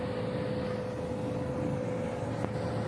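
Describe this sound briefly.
Single-drum road roller's diesel engine running steadily as the machine drives across bare dirt, a steady tone held over the rumble.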